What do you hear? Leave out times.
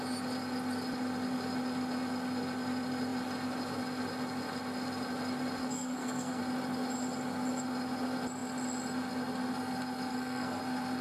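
Metal lathe running at a steady speed, a constant hum with a higher whine over it, while a small metal pin is turned and finished in its chuck.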